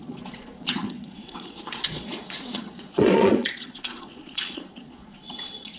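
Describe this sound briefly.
Close-miked mouth sounds of a person eating rice and fatty pork curry by hand: wet chewing and lip smacking with scattered clicks.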